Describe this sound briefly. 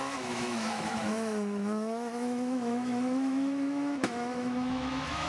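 Renault Clio S1600 rally car's high-revving four-cylinder engine at racing speed, its pitch climbing and dropping again and again through gear changes and bends. There are a few sharp cracks along the way.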